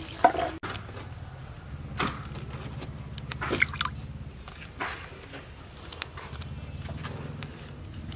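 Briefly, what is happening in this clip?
Water splashing into a stainless steel bowl in two loud bursts.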